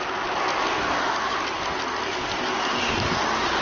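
Steady road noise while rolling along a roadside among bicycles and inline skaters, with wind on the microphone and passing traffic. A low rumble comes in near the end.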